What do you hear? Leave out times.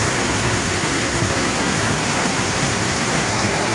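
A tall mountain waterfall rushing down rocky cascades: a steady, loud noise of falling water.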